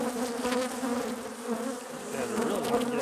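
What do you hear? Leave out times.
Steady hum of a large cloud of honeybees buzzing around an opened, overcrowded hive: a booming colony stirred up as its frames are pulled out.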